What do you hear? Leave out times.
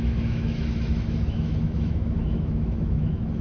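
Airport ramp bus running, heard from inside the cabin: a steady low engine and road rumble with a constant hum.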